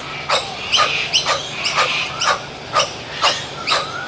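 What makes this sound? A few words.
breathing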